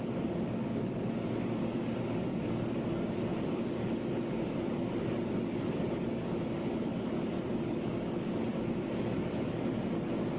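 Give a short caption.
Cessna 185's piston engine and propeller running steadily at constant power, heard from inside the cabin as a loud, even drone with no change in pitch.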